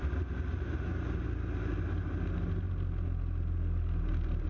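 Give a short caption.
Motorcycle engine on a drag run, heard from a camera mounted on the bike: it accelerates hard through several gears, the pitch climbing and dropping back at each shift.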